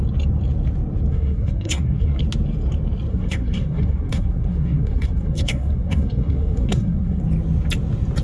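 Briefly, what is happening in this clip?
Steady low hum of a parked car's engine idling, heard from inside the cabin, with scattered short clicks and smacks of close-up chewing while eating a sub sandwich.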